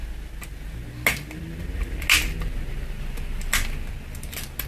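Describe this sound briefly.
Scissors snipping and packaging wrap crinkling as small foundation boxes are cut open: scattered sharp clicks and crackles.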